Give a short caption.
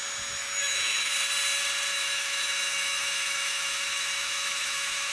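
Hot air gun running, its fan motor giving a steady high whine over rushing air.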